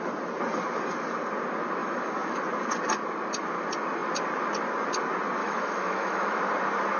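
Steady road and engine noise inside a moving car's cabin. From about three seconds in come about seven light clicks, roughly two a second.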